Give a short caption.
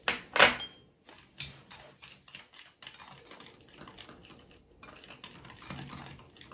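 Wire whisk beating eggs and sugar in a ceramic bowl, a quick run of light clicks and taps against the bowl.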